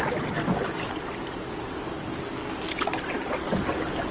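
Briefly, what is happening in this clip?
A canoe being paddled.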